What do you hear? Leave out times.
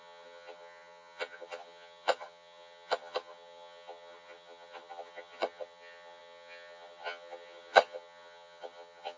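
Computer keyboard being typed on in irregular bursts of key clicks.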